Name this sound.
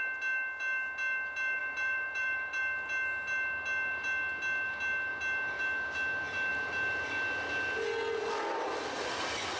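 crossing bell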